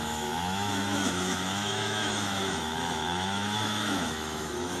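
Gas-powered string trimmer (brush cutter) running, its engine speed rising and falling in repeated swells as it cuts through grass and weeds.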